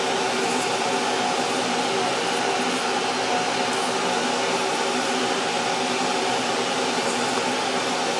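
Air conditioner's fan running steadily: an even hum with a few steady tones held over a soft rushing noise, unchanged throughout.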